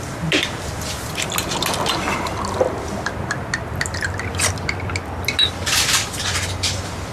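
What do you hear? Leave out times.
Eating ramyeon with a spoon: irregular wet slurps of broth and noodles, mixed with light clicks and clinks of the spoon and glasses.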